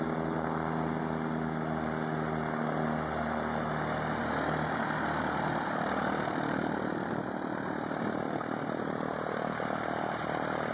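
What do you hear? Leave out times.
Cessna 152's four-cylinder Lycoming O-235 engine and propeller.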